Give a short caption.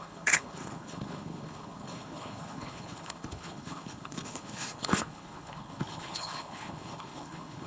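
Domestic cat purring steadily close up, with three short, sharp sounds standing out over the purr.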